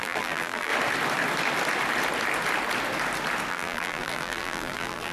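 Audience applauding, a dense patter of many hands clapping that slowly dies down near the end.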